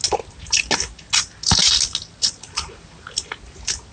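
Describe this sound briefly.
Close-miked chewing and crunching of crispy fried bone-in fish: irregular bursts of crackling crunches with sharp clicks between them.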